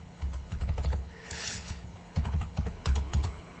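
Computer keyboard being typed on in irregular bursts of key clicks and low knocks.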